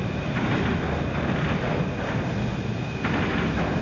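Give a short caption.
Passenger train crossing a riveted steel truss railway bridge overhead: a loud, steady rumble of wheels on rails and steelwork.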